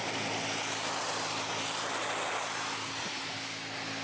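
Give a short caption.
Pressure-washing equipment running.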